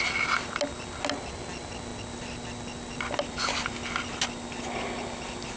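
A few sharp, isolated clicks at uneven intervals, the loudest about a second in and a little past three seconds in, with light rustling over a faint steady hum.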